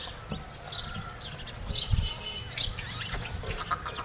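Birds chirping in short, high, falling calls, about one every second. A brief loud hiss comes about three seconds in, and a low thud a little before it.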